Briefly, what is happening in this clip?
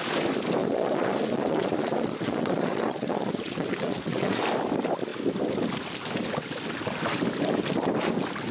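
Water rushing and splashing along the hull and outrigger float of a Hobie Tandem Island sailing trimaran under way in choppy water, with wind buffeting the microphone.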